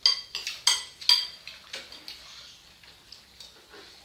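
Chopsticks clinking against ceramic bowls and plates while eating: a few sharp, ringing clinks in the first second and a half, then fainter, scattered taps.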